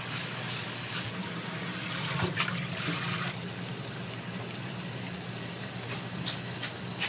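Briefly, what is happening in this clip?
Water running in a kitchen over a steady low hum, with scattered clicks and knocks from handling.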